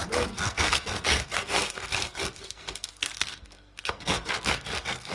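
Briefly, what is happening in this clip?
A bread knife sawing through the hard crust of a home-baked loaf of Italian bread in quick back-and-forth strokes.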